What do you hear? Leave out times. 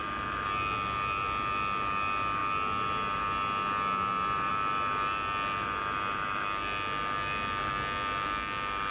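Corded electric hair clippers buzzing steadily as the blade cuts the hair of the cheek and sideburn.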